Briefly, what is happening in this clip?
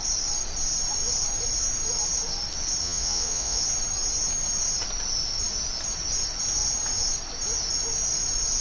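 Chorus of crickets chirping: a steady, high, fast-pulsing trill that carries on unbroken, with a few faint, short lower chirps scattered through it.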